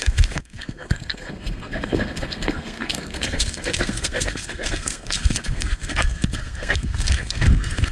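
Knocks and scuffs picked up by a GoPro on a moving dog's collar: its steps and the camera jostling, coming irregularly, with the sharpest knocks in the first half second.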